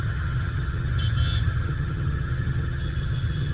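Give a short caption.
Motorcycles riding in a column at steady speed, heard from one of the bikes: a steady low engine drone.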